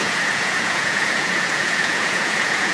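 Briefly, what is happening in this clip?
Steady rain falling, an even hiss with no break, with a steady high-pitched hum running through it.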